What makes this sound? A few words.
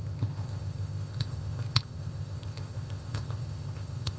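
ticking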